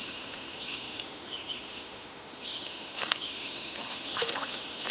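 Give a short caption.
Kayak paddling: water dripping and splashing off the paddle blades with scattered sharp knocks, over a steady high insect drone that breaks off briefly a few times.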